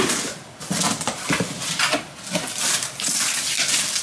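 A cardboard shipping box being opened by hand: scattered soft scrapes and taps as the flaps are pulled back, with a brief crinkling rustle of the plastic-wrapped contents about three seconds in.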